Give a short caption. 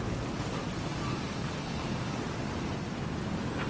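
Matador ME210LC-1 excavator's diesel engine running steadily under load as it lifts and swings a bucket of soil, with a few short, sharp clanks from the bucket and boom.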